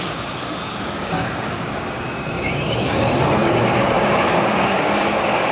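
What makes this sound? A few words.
paper rewinder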